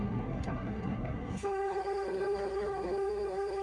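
Walker railmotor running along the track; about one and a half seconds in, its horn sounds one long steady note for about two seconds, cut off sharply.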